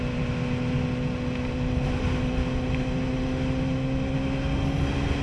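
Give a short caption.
Kawasaki Ninja ZX-10R inline-four engine running under way, with wind rushing over the microphone.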